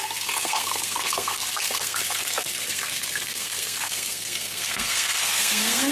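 Rice frying with a light crackle in a hot nonstick frying pan. About four and a half seconds in there is a sharp click, then chicken broth is poured from a glass jar into the pan, and the hiss grows louder near the end.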